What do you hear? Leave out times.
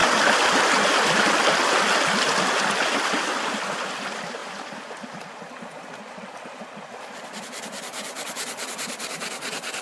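A small woodland stream running over stones.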